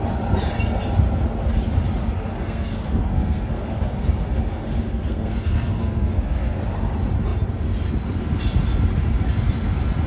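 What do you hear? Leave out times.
Freight train of tank cars rolling past close by: a steady rumble and clatter of steel wheels on rail.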